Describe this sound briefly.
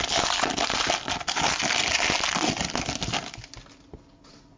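Foil wrapper of a trading-card pack being torn open and crinkled by hand.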